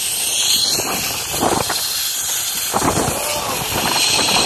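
Zipline trolley running along the steel cable with a steady high hiss, with wind gusting over the microphone in surges about a second in and again from about three seconds in.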